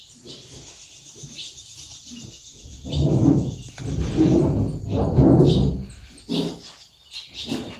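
A horse making a low, drawn-out sound in three pulses about a second apart, starting about two and a half seconds in. Faint bird chirps sound in the background.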